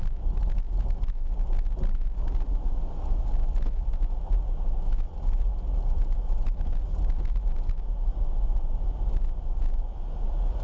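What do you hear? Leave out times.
Jeep Wrangler driving slowly over a rough gravel road.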